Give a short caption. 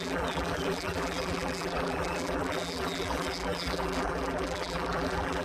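Steady hiss of rain on a klip-lok steel roof, heard through a timber ceiling, mixed with the surf of a nature documentary playing on a TV. Over it, birds on the soundtrack chirp in short, high, falling notes, in several clusters.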